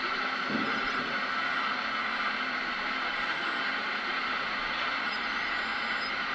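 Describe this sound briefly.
Hydraulic pump of an RC model Liebherr 946 excavator running steadily as the machine digs.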